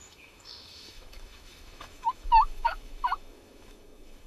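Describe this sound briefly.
Wild turkey calling: repeated short runs of quick yelping and clucking notes.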